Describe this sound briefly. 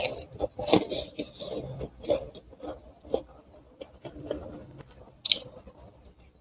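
Close-miked eating sounds: a person chewing with their mouth, giving irregular wet smacks and clicks, a few louder than the rest.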